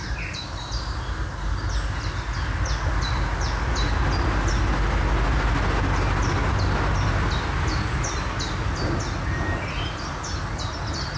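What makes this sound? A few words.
goose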